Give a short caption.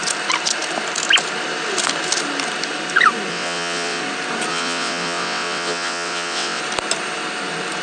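A paper milk carton being torn and peeled open by hand: irregular crackling, crinkling and tearing of the carton board.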